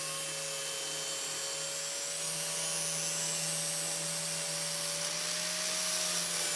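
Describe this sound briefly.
Hand-held power grinder running steadily as it grinds the edge of a metal motorcycle chain guard down to fit, its motor pitch wavering slightly under load with a steady hiss of grinding.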